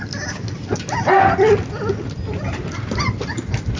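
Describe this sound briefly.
American bully puppies, four weeks old, giving short barks.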